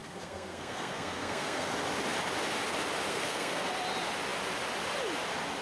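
Small sea waves breaking and washing up a sandy beach. The surf swells to a peak about halfway through, then eases back.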